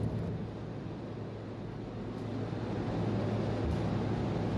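Electric animal hair clipper buzzing steadily as it shaves fur from the cat's hindquarters, clipping the surgical site before neutering.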